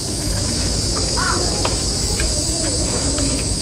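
Steady high-pitched insect drone, with a few faint clicks and one short rising-and-falling chirp about one and a half seconds in.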